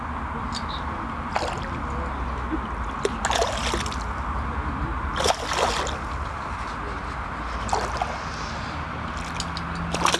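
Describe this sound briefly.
A hooked crucian carp splashing and thrashing at the water's surface as it is played on the line: a run of irregular short splashes over steady outdoor background noise.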